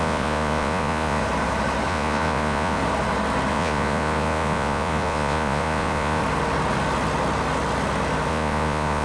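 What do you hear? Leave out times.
Heavy diesel engines of crawler sideboom tractors running steadily.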